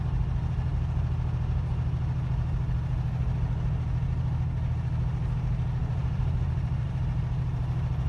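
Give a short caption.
Steady low drone of a truck's engine and road noise, heard inside the cab while cruising at highway speed.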